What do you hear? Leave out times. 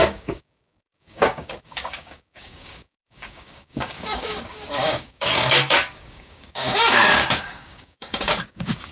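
Paper handling in short bursts: rustling and crinkling of paper and die-cut paper stickers being picked up and sorted.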